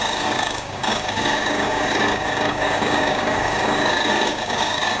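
A chisel scraping a spinning softwood blank on an improvised motor-driven wood lathe: a continuous rasping over the motor's steady whine, easing briefly about a second in.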